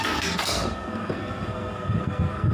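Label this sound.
moulding machine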